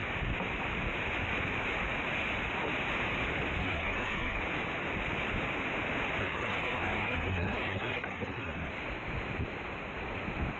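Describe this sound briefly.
Rushing whitewater of a creek rapid heard from inside a kayak, steady and loud, with irregular splashes of paddle strokes and wind rumbling on the microphone.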